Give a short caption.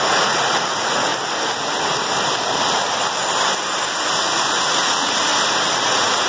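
Several Lionel O-gauge toy trains running at once on three-rail track, making a steady, even rushing noise of wheels and motors that carries on without a break.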